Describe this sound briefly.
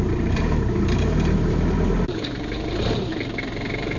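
Forklift engine running and revving up and down as the machine moves about.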